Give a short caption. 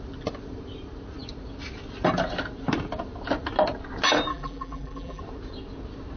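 A cooking pot and utensils knocking and clinking while ugali is being cooked.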